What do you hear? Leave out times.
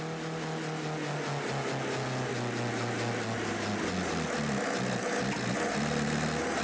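Car engine running on cold, thick oil after a start at about minus 30.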